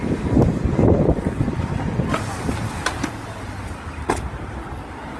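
Stunt scooter's small hard wheels rolling on skatepark concrete. A few heavy thuds come in the first second and a half, then single sharp clacks of the scooter striking the ground or a rail, at about two, three and four seconds in.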